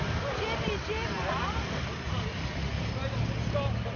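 Vehicle engines idling as a low, steady rumble, with people's voices talking and calling over it.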